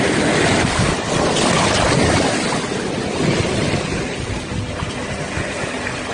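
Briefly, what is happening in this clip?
Sea waves washing over a flat rock ledge and breaking on a pebbly shore.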